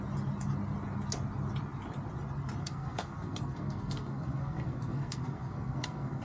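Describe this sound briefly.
Chickens pecking at feed.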